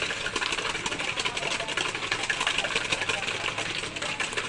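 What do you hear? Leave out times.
Batter being beaten fast in a stainless steel mixing bowl: a quick, irregular clatter of clicks as the whisk strikes and scrapes the metal, with a dull thump just before it starts.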